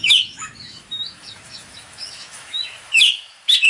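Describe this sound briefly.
Oriental magpie-robin of the black-bellied Bornean form (kacer wulung) singing.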